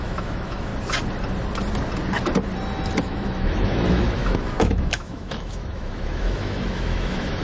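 Car engine idling with a steady low rumble while a parking-garage ticket machine is worked through the open window: a few sharp clicks, and a short beep about two and a half seconds in.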